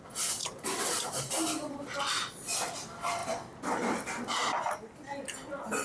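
Metal chopsticks clicking and clinking against plates and stainless steel bowls as diners pick at food at a table, in a string of short irregular clinks.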